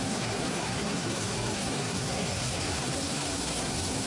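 Factory machinery on an insulated-glass production line running with a steady rushing noise, growing brighter and hissier near the end.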